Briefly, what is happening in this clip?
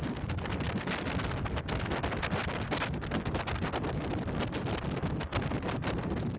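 Wind buffeting the microphone of a motorcycle riding at highway speed, a steady loud rush with the bike's engine and road noise underneath.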